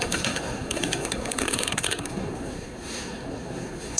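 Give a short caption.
Typing on a computer keyboard.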